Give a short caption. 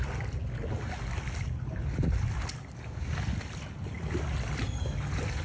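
Footsteps splashing through shallow, muddy floodwater, in a steady run of steps.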